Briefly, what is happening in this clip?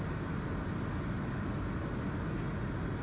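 Steady cabin noise inside an Airbus A220 in cruise flight: the even, low drone of air rushing past the fuselage and its Pratt & Whitney PW1500G geared turbofan engines running, heard from a seat by the wing.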